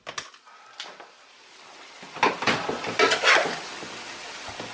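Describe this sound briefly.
Kitchen clatter of a utensil knocking and scraping against a wok and dishes as stir fry is served.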